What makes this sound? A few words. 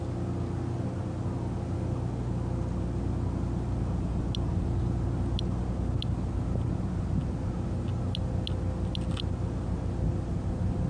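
Geiger counter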